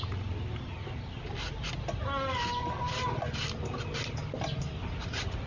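A julienne peeler rasping strips off a peeled mango in a series of quick strokes starting about one and a half seconds in. A chicken calls once, a single held cry about two seconds in.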